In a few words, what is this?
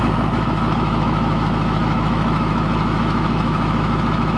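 truck engine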